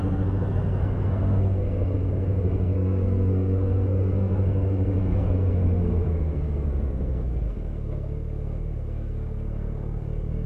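Yamaha FZ1N motorcycle's inline-four engine running steadily under way. About seven and a half seconds in, the sound changes abruptly to a lower, quieter steady engine hum.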